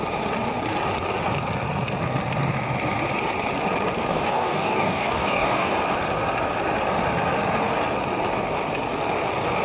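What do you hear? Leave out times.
Electric motor and gears of a model train locomotive running along its track, heard right up close: a steady mechanical whine with gear rattle that cuts in abruptly and keeps an even level.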